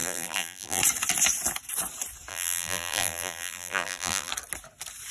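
Paper planner sheets rustling and crinkling as they are handled and slid into a ring planner, with scattered small clicks and one sharp click about two and a half seconds in.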